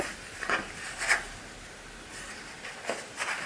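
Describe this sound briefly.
Irregular light clicks, taps and scrapes of hands working a grey board book cover and linen tape over a stack of paper signatures, a blue hand tool pressing and rubbing at the tape.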